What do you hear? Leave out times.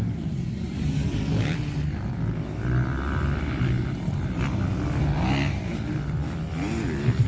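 Motocross dirt bike engines racing on a dirt track, several bikes revving up and down over and over with overlapping rising and falling pitch.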